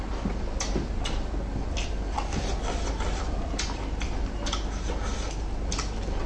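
Close-up eating sounds: wet mouth clicks and lip smacks of chewing, irregular, about two a second, over a low steady hum.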